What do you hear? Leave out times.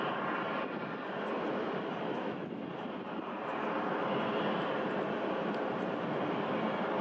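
Jet airliner engines running on the airfield, heard from a distance as a steady rushing noise that swells slightly now and then.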